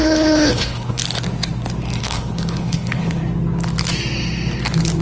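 Small clear plastic packet crinkling and tearing as it is worked open by hand, with many small crackles and clicks. At the start a steady held tone with many overtones stops just under half a second in.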